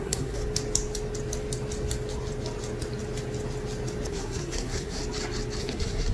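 Powdered sugar being dusted from a sifter over pancakes: a quick run of light, crisp taps, about five a second, that stops near the end.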